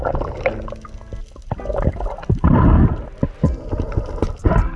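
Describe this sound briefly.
Water gurgling and sloshing in irregular surges around a camera at and just below the sea surface.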